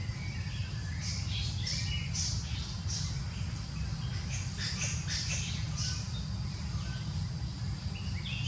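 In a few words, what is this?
bird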